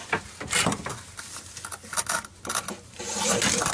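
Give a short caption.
Irregular rubbing and scraping handling noises with several sharp clicks.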